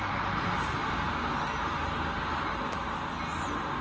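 Steady low rumble of freeway traffic mixed with an Amtrak Pacific Surfliner passenger train approaching in the distance.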